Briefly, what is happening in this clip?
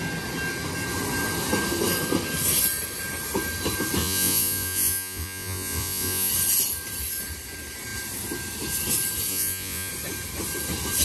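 Freight cars of a CN mixed train rolling past. A steady rumble carries a thin high-pitched ring from the wheels, and short clicks come at irregular intervals.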